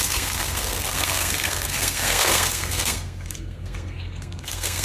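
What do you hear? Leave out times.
Packaging crinkling and rustling as a gift is unwrapped by hand, in an uneven run of crackles.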